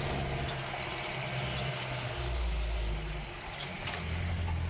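Off-road safari jeep's engine running under way, heard from inside the jeep. Its note drops to a lower, louder pitch about halfway through and shifts again near the end as the jeep comes onto a rough dirt track.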